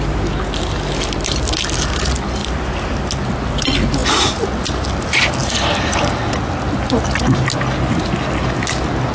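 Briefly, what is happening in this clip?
Eating crispy fried chicken: crunching and chewing, with many scattered sharp crackles as the crust is bitten and torn, over a low steady rumble.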